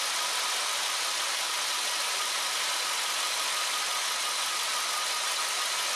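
Dodge 5.9-litre Magnum V8 gas engine idling steadily, with a faint steady whine over the running sound.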